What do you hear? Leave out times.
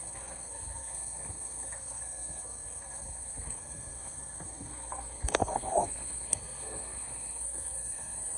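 A wooden spoon stirring and knocking in a pot of simmering okra, shrimp and sausage, over a steady low hum; a few scattered knocks.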